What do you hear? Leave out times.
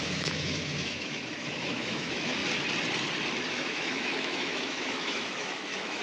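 TrackMaster battery-powered toy trains running on plastic track: a steady whir of small electric motors and wheels rolling over the track.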